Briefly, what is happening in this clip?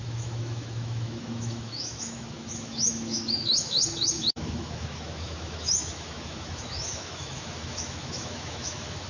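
Birds chirping in short, rapid, high calls over a steady high insect drone in a tropical forest.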